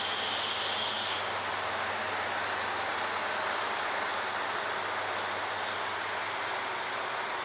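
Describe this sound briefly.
JR Hokkaido KiHa 40 and KiHa 150 diesel railcars idling steadily at a platform.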